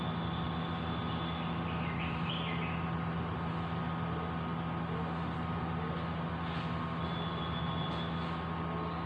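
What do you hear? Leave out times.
Steady mechanical hum, a continuous drone with a few fixed tones in it, and a few faint ticks scattered through.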